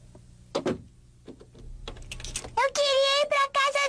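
A few soft clicks and a single knock, then from about three seconds in a loud, high-pitched voice held on one long note, broken off several times by brief gaps.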